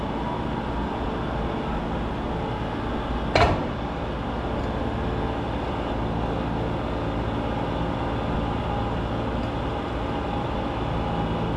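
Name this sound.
power tool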